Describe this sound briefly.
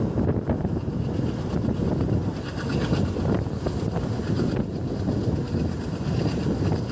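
Indian Railways passenger train running at speed, heard from beside its own coach: a steady rumble of wheels on the rails with a continual clatter of the running gear.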